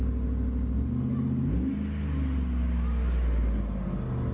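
2007 Dodge Ram pickup's engine running, revved up about a second in with its pitch rising, then dropping back toward idle over the next few seconds.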